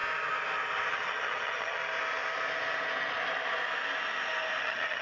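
Dapol N gauge Class 66 model diesel locomotive running steadily down a steep grade: a constant mechanical drone with a few faint, slowly shifting whining tones.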